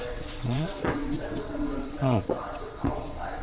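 Crickets chirring steadily at a high pitch behind brief, indistinct voices, with two sharp clicks about a second and two and a half seconds in.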